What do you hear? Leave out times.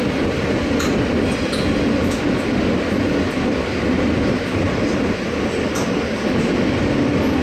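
Inside an R160A subway car running between stations through the tunnel: a steady low rumble of wheels on rail and running gear, with a few sharp clicks.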